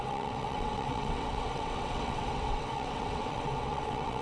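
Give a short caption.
T-45 Goshawk jet trainer in low-level flight: steady jet engine and airflow noise, a loud even hiss with a strong mid-pitched hum that does not change.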